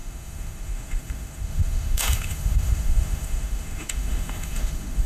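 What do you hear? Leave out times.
Scattered knocks and clicks of fishing gear and a mesh keep net being handled in a wooden boat.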